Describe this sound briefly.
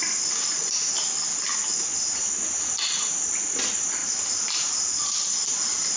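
Fried chicken wing being torn apart by hand and eaten.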